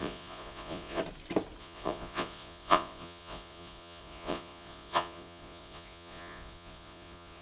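Chopped bell peppers, onions and garlic sautéing in olive oil in a skillet with a faint sizzle, stirred with a wooden spatula that knocks and scrapes against the pan about a dozen times. The knocks stop about five seconds in, leaving only the sizzle.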